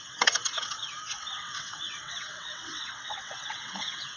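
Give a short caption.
A few light knocks and clinks as plastic pipe fittings and a valve are handled and pushed together.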